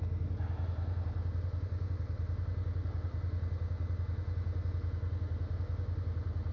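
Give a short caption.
Can-Am 6x6 ATV engine running steadily during a winch recovery of the stuck machine.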